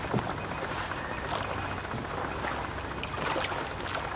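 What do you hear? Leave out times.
Steady, moderate outdoor background noise with faint scattered ticks and rustles.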